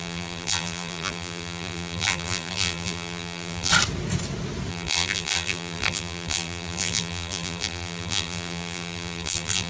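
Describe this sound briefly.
Clear slime being squeezed and pressed by fingers, giving sharp clicking pops.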